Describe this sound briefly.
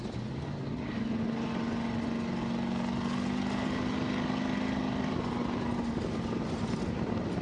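1972 Ford Bronco's engine running steadily under load as the truck drives at speed over a dirt course.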